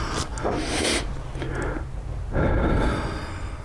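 A man's breath noises and rustling as he shifts in bed: a few noisy breaths, each lasting up to a second or so.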